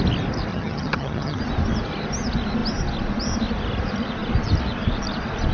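Small birds chirping over and over, high-pitched, above a low rumble of wind on the microphone, with one sharp click about a second in.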